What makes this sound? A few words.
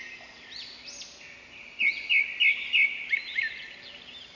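birds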